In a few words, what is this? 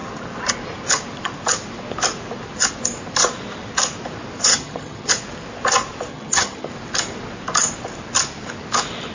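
slime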